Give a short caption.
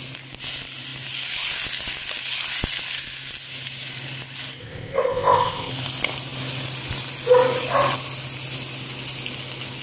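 Raw chicken drumsticks and thighs frying in a wok, a steady sizzle as they sear and start to release their juices.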